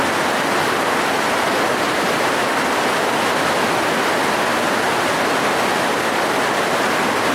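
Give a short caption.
Rocky stream rushing over rapids: a steady, unchanging rush of water.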